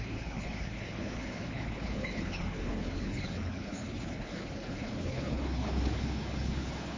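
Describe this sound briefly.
Kobelco SK260 hydraulic excavator's diesel engine running steadily as the machine works.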